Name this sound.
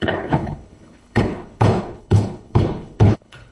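wood rasp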